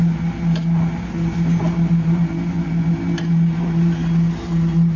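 Heavy diesel paving machinery running: a steady, loud drone that swells and dips, with a few faint knocks.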